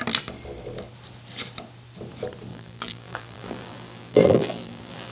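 Rear metal handwheel of a 1951 Cincinnati No. 2 tool and cutter grinder being worked loose on its shaft: light metal clicks and scrapes, with one louder knock a little after four seconds in.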